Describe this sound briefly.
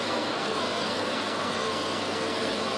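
Log loader's diesel engine running steadily, heard from inside the operator's cab, with a steady whining tone over it.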